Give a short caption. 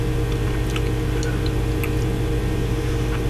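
A few faint, scattered clicks from hands handling a cordless drill's chuck and the small part clamped in it, over a steady low hum.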